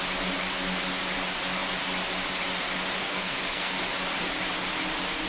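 Waterfall pouring into a rock pool: a steady, even rush of falling water.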